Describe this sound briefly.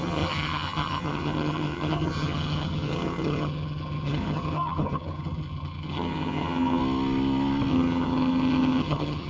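Dirt bike engine ridden hard on a rough trail, its pitch climbing and dropping again and again as the throttle is worked.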